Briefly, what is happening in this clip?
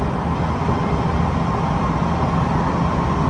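Kawasaki C151 metro train running, heard from inside the carriage.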